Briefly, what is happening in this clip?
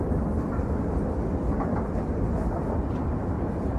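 Train running steadily along the track: a continuous low rumble with faint, irregular clicks from the wheels over the rails.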